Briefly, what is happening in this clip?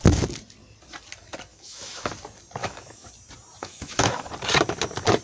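Handling knocks and clatter close to the microphone.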